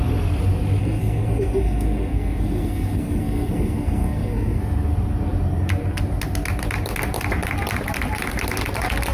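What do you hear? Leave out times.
Audience applauding.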